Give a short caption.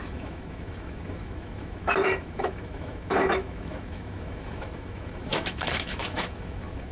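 Glass storage jars and their metal lids being handled and set down on a hard kitchen countertop.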